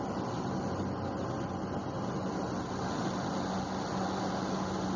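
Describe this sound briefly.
Steady drone of a Cessna 208B Grand Caravan's turboprop engine and propeller, heard inside the cockpit.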